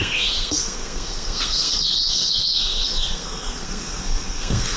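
A bird singing faintly: a quick run of about six falling chirps, with a few sharp clicks before and after it.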